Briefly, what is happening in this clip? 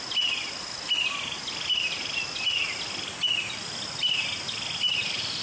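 Insect chorus.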